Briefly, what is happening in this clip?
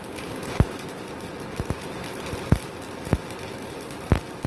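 Stick (MMA) welding arc crackling and sputtering.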